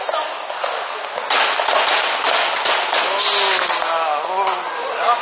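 Hoofbeats of a ridden Rocky Mountain Horse at the tölt, its four-beat gait: quick, sharp knocks on the floor, starting about one and a half seconds in and getting louder as it comes close.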